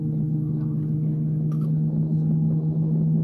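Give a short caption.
Airbus A321neo cabin while taxiing.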